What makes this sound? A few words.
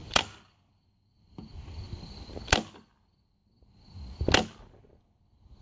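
staple gun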